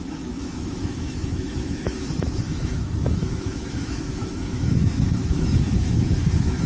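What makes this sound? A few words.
steam whistle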